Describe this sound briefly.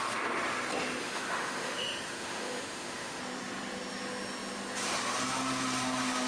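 JCUT 1330 CNC wood router's machinery running with a steady rushing hiss.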